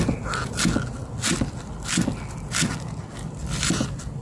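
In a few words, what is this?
knife chopping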